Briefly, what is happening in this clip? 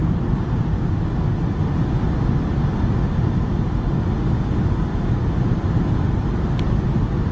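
Steady low rumble of a Boeing 757-200's cabin on approach to landing: engine and airflow noise heard from inside the passenger cabin, even in level throughout.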